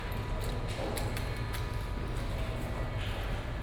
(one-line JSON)
{"title": "Art Center, Kaohsiung City - Construction", "date": "2014-05-21 17:30:00", "description": "Construction of the exhibition\nSony PCM D50+ Soundman OKM II", "latitude": "22.62", "longitude": "120.28", "altitude": "1", "timezone": "Asia/Taipei"}